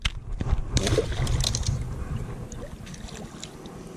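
River water sloshing with a few light splashes and clicks as a small bass is let go back into the water, fading after about two seconds.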